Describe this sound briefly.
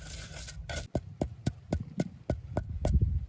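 Wooden pestle pounding red chilies and garlic in a mortar.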